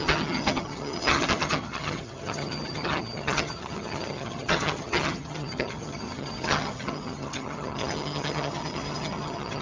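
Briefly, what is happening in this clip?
Excavator-mounted hydraulic ripper working into a rock face.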